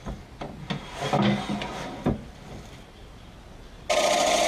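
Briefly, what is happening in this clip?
Knocks and clicks as a walnut bowl is fitted onto a jam chuck on a wood lathe.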